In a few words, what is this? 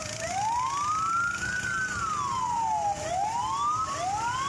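siren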